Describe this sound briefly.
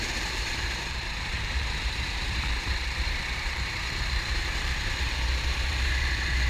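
Kart engine running hard at racing speed, heard from the camera mounted on the kart. The engine note eases off briefly a couple of times and picks up again.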